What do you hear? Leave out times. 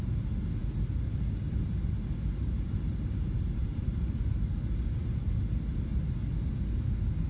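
Airliner cabin noise in flight: a steady low rumble that holds even throughout.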